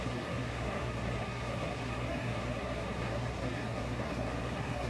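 Riverboat's engine running steadily, a low, even throb heard from on board.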